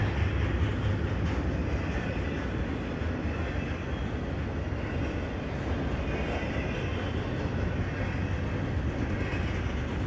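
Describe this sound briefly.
Intermodal freight train's cars, double-stacked containers and trailers on flatcars, rolling steadily past.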